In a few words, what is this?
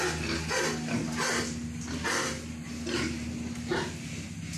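pig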